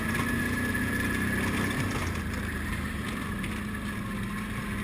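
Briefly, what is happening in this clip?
ATV engine running as the quad climbs a snowy trail.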